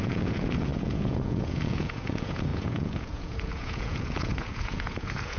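Wind buffeting a helmet-mounted camera's microphone as a Cube Stereo Hybrid 160 mountain bike rolls over loose gravel, the tyres crunching with many small clicks and rattles.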